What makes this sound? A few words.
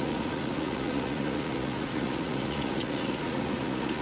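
hammer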